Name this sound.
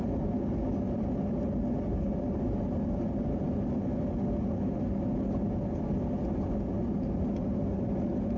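jet engine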